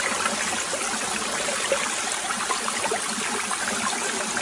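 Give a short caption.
Small woodland creek flowing over rocks: a faint, steady trickle of running water.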